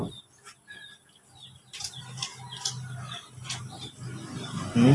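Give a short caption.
Close-miked eating sounds: chewing with wet lip smacks and sharp mouth clicks, scattered unevenly with a few loud ones, over a low hum.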